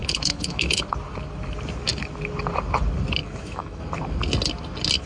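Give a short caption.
A cat crunching dry kibble, eating from a glass bowl. Sharp crunches come in irregular bursts of chewing with short pauses between them.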